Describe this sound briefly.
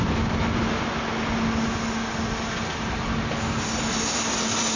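A Kintetsu 30000 series Vista EX electric train stands at the platform with its onboard equipment humming steadily.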